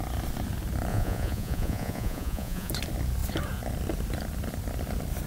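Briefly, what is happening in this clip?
Domestic cat purring, a low steady rumble.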